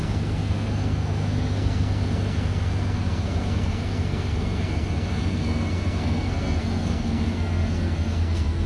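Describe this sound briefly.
Scania N113 bus's rear-mounted 11-litre six-cylinder diesel and transmission running as it drives, heard from inside the passenger saloon.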